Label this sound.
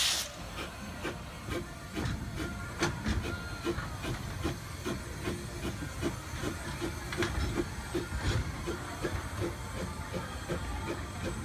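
steam locomotive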